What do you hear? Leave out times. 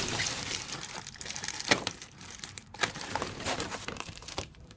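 Foil bubble insulation crinkling and rustling as it is handled and wrapped around a diesel heater's flexible duct, with a few sharp clicks scattered through.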